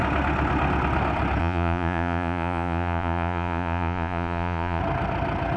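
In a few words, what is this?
tractor engine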